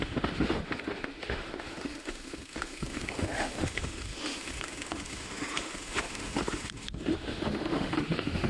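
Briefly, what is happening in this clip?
Mountain bike descending rocky, leaf-strewn singletrack: tyres rolling over rocks and dry leaves and the bike rattling with many sharp clicks, mixed with wind noise on a chest-mounted GoPro's microphones.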